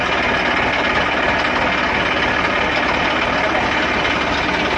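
Tractor diesel engine idling just after starting, a steady knocking clatter. Its air intake is tapped by a pipe to draw vacuum for a milking machine.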